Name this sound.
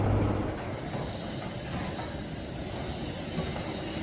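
locomotive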